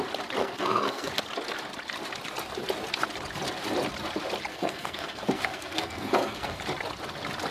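Water trickling and splashing at a cattle drinker as cows drink, with many small splashes and clicks throughout.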